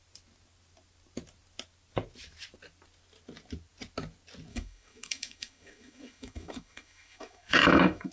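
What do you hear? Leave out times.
Small metal calendar parts handled with gloved hands on a wooden table: light clicks, taps and scrapes.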